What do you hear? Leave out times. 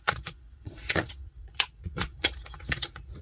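Thin overhead-projector transparency film being folded and creased by hand: irregular crackles and sharp clicks of the plastic as the folds are pressed down.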